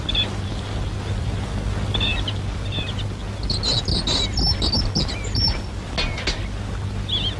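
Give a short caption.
Birds chirping in short, scattered high calls.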